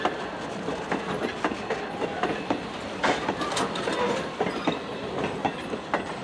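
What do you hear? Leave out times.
Passenger coaches rolling slowly past on steel rails, their wheels clicking and clacking irregularly over the rail joints, with a few brief high squeaks from the wheels.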